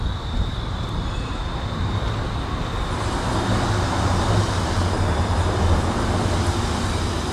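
Low steady rumble of an approaching vehicle, growing slowly louder, with a thin steady high tone running above it.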